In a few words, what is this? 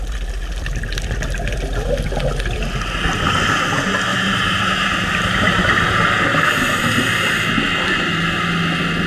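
scuba bubbles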